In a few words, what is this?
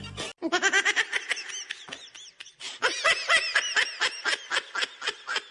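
laughter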